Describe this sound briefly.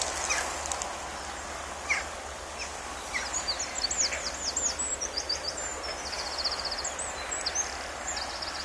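A small songbird singing.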